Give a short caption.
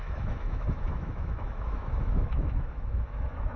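Wind buffeting an action camera's microphone as a downhill mountain bike descends a dirt trail, with tyres on dirt and gravel and the bike knocking and rattling over bumps.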